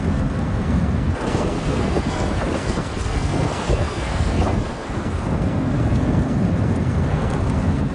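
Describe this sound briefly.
Thunderstorm noise: dense, steady rain and wind with a continuous low rumble.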